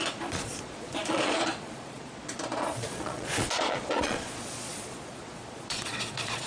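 Handling noise as a butane torch and a can of butane are moved and set down on a work surface: rubbing and scraping, with a cluster of knocks about four seconds in, the loudest moment, and a few light clicks near the end.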